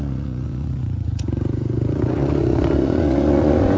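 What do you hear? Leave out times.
Dirt bike engine being ridden hard, its pitch repeatedly climbing as the throttle opens and dropping off between bursts.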